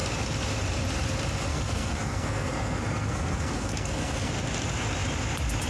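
Steady low engine and road rumble from inside the cab of a moving vehicle.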